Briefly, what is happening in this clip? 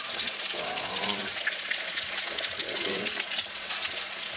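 Breaded minced-meat cutlets and sliced onion sizzling and crackling steadily in hot oil in a frying pan, with a wooden spatula scraping and pushing through the pan.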